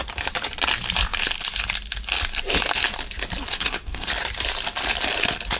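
Foil trading-card pack wrapper being torn open and crinkled in the hands: a dense, continuous run of crinkling and tearing.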